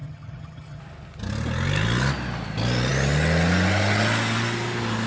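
Off-road 4x4's engine revving hard under load, its pitch climbing in long rises with a thin high whine rising alongside. A low steady engine rumble comes first, and the loud revving starts suddenly about a second in.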